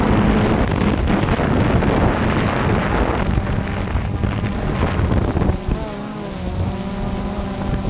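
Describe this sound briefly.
Multirotor camera drone's motors and propellers humming, picked up by the camera it carries.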